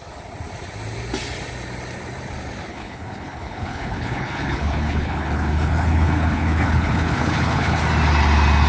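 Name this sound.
semi truck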